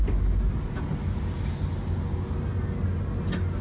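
Grenoble line E tram running, heard from inside the car: a steady low rumble, loudest in the first second, with a few light clicks about three and a half seconds in.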